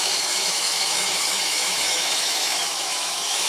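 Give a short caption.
Cordless electric ratchet running steadily without a break, spinning out a loosened mounting bolt of the vacuum pump on a 7.3-litre IDI diesel engine.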